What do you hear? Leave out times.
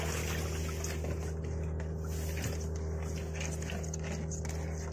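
Steady low motor hum with water trickling and splashing as the longline is handled at the boat's side.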